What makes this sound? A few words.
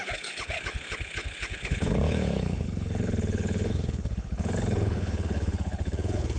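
motorcycle engine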